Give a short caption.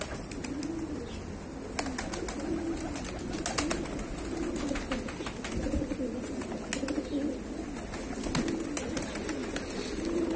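A flock of domestic tumbler pigeons cooing in a continuous low murmur, with frequent sharp wing claps and flapping.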